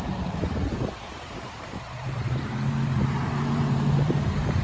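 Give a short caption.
Wind buffeting the phone's microphone, a low rumble that rises and falls.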